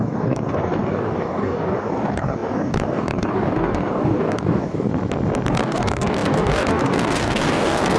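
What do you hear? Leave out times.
Wind rushing over the microphone of a camera riding on a moving motorcycle, mixed with the ride's engine and road noise, as a steady loud rush.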